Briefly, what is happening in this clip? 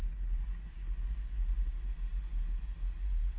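Mitsubishi Pajero Sport's engine running at low revs while crawling over a rough dirt track, its pitch rising and falling gently, under a heavy low rumble of wind buffeting the microphone.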